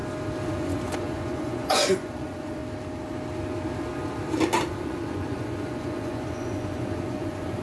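Steady low kitchen hum with a faint steady whine, broken by two short, sharp clatter-like sounds, the louder one about one and a half seconds in and a smaller one about four and a half seconds in.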